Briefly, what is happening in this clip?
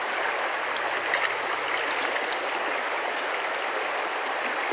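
Shallow rocky river running steadily over stones: an even, unbroken rush of flowing water.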